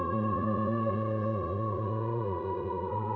Moscow Immaculate Conception Catholic Cathedral - Novus Ordo p1
Moscow Immaculate Conception Catholic Cathedral - Novus Ordo